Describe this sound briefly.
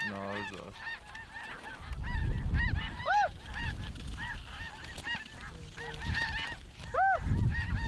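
A dense chorus of snow geese calling, many high honks overlapping without a break, with single louder calls standing out now and then.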